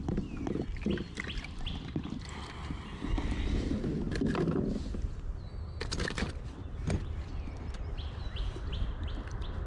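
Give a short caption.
Knocks and rustling from gear being handled in a kayak over a low steady rumble.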